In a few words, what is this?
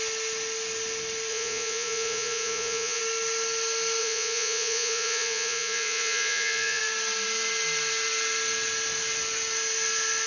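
CNC router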